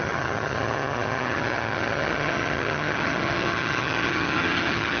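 A vehicle engine idling steadily: an even low hum with a steady hiss over it.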